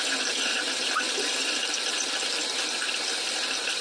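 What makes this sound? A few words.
water tap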